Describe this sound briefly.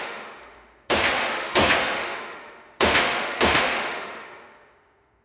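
Six 9mm shots from a Grand Power Stribog carbine fitted with a muzzle brake, fired in three quick pairs. Each report rings on in the long echo of an indoor range.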